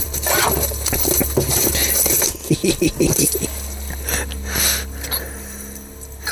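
Irregular taps, slaps and scrapes of a freshly landed whitefish being lifted from the ice hole and handled, busiest in the first three seconds or so, then fading to light scuffling.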